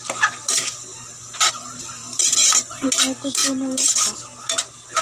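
A metal ladle stirring ground pork in a wok, scraping and knocking against the pan in uneven strokes, with the meat sizzling under it.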